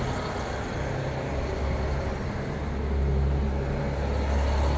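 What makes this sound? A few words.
diesel train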